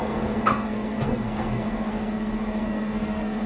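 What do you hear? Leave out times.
KONE elevator running.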